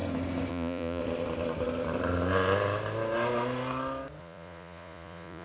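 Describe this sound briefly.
Rally car engine running loud, its note climbing as it revs.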